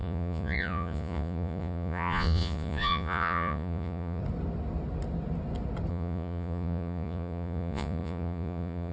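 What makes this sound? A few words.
lorikeet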